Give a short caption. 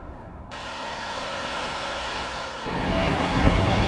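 Diesel multiple-unit passenger train pulling into a station platform.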